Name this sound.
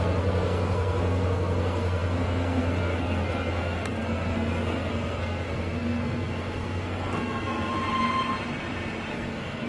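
diesel locomotive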